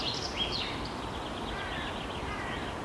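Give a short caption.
Outdoor ambience: several birds calling and chirping over a steady background noise.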